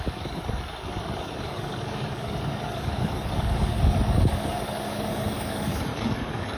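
Scania R480 truck's inline-six diesel running with the hooklift's hydraulics working as the hook arm folds down. A steady hum under the engine stops about five and a half seconds in, with a few low thumps along the way.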